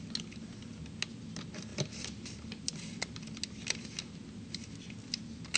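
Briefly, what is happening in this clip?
Laparoscopic forceps handling a paper crane: irregular sharp clicks and taps of the metal instruments and creasing paper, over a steady low hum.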